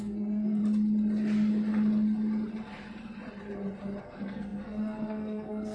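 Truck-mounted concrete pump running as it pumps concrete through its boom: a steady droning hum that swells over the first half and eases off about two and a half seconds in.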